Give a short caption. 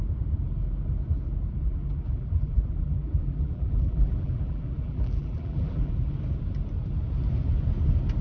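Road noise heard from inside a moving car: the tyres on wet pavement and the engine make a steady low rumble.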